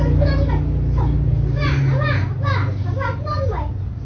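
A young child's high-pitched voice talking and babbling in short phrases, over a steady low hum that fades partway through.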